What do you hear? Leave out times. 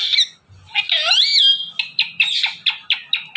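Indian ringneck parakeet squawking and chattering.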